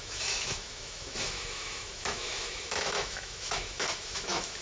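Footsteps and handling noise of someone walking through rooms: a handful of soft, irregular knocks and brief rustles, the loudest cluster about two and a half seconds in.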